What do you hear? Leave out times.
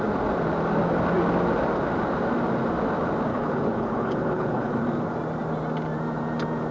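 Subaru Impreza WRX STI's turbocharged flat-four engine running under load at track speed, with tyre and road noise on wet tarmac.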